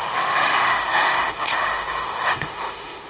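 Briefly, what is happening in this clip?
Dirt bike engine buzzing, its pitch rising and falling over and over as the throttle opens and closes on a rough trail. Several sharp knocks break in.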